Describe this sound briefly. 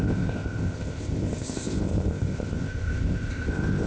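Wind buffeting the microphone by the open sea, with a steady engine hum underneath.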